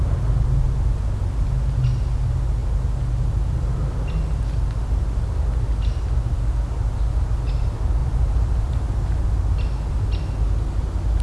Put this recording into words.
Sommer Morgen in einem Laubwald. Vogelstimmen, ein Flugzeug überfliegt die Region und im Gestrüpp bewegt sich vorsichtig und kurz aufgeschreckt ein Reh. On a summer morning in a broadleaf forest. Bird whistles, a plane crossing the region and in the bushes the careful movements of a deer.